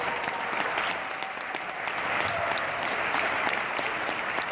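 Spectators applauding, with many separate hand claps.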